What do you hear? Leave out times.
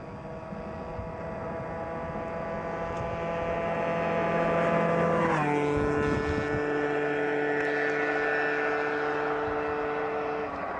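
Tuned MBK Nitro two-stroke scooter at full speed, passing by.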